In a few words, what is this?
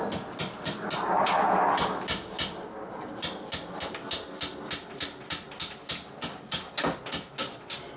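hammer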